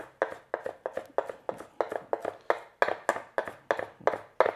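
Kitchen knife chopping fresh coriander on a wooden cutting board: quick, even knife strikes on the board, about four a second.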